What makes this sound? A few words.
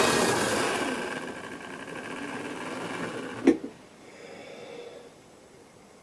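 model train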